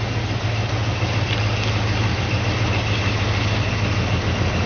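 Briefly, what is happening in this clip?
Dodge 4x4 crew cab pickup's engine running steadily at low speed as the truck creeps along in four-low. It runs with every vacuum line plugged off to stop a bad vacuum leak, and it has no vacuum advance.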